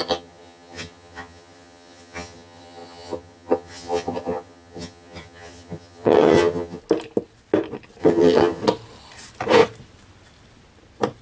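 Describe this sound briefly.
Small metal clicks and clinks of brake pads, pad pin and spring being fitted into a Tokico six-piston brake caliper.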